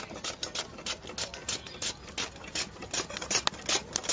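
Peeled raw potato being slid again and again across the slicing blade of a stainless steel hand grater, cutting thin chips: quick, even rasping strokes, about five a second.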